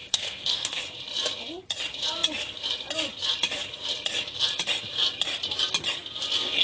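A metal ladle stirring and scraping peanuts around a dry wok as they roast, with the nuts rattling against the pan. Irregular scrapes and clinks come thick and fast over a steady high hiss.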